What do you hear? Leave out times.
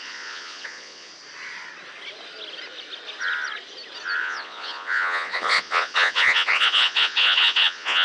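A roosting flock of Asian openbill storks calling in long runs of rapid, rattling pulses, loudest in two spells.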